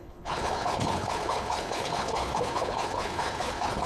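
Hydraulic oil pouring through a funnel into a John Deere combine's hydraulic reservoir, a steady rushing pour with irregular glugs several times a second, starting suddenly about half a second in, with a sharp click about a second in. The reservoir is being refilled after a leaking hydraulic line drained it.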